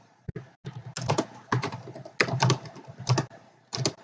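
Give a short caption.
Typing on a computer keyboard: irregular runs of quick keystrokes, with short pauses between them.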